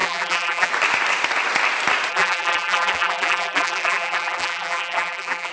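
Audience and panel applauding, a dense, steady clapping that starts to taper off near the end.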